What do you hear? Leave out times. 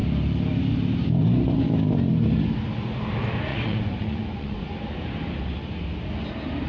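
Car engines running as cars roll slowly past, a low steady drone.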